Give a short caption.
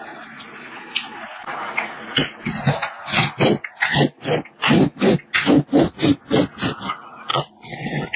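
A hand tool rubbed over the bumpy surface of a finished diamond painting, scraping across rows of small resin drills.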